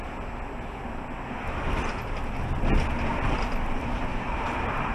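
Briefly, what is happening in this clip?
Mercedes-Benz Citaro G articulated bus driving at about 35 km/h, heard from inside the driver's cab: steady engine and road noise, with occasional knocks and rattles.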